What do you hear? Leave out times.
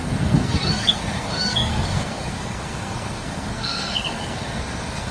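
A golf club striking a ball on a chip shot.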